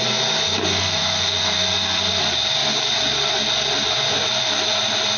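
Cordless drill-driver running steadily as it drives a screw into a plastic speaker cabinet, stopping shortly before the end.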